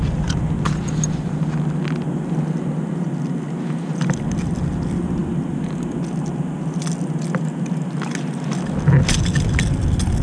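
Wind rumbling on the microphone, fading out for a few seconds at a time. Small metallic clicks and rattles come from pliers and a lure's treble hooks being worked out of a striped bass's mouth, thickest from about nine and a half seconds in.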